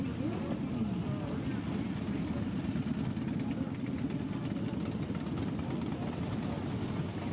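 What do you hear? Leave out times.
A procession of motorcycles rides slowly past, their engines running together in a steady rumble.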